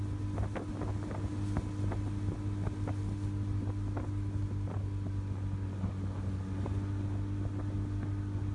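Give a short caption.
Small outboard motor pushing an open boat along, running with a steady, even hum.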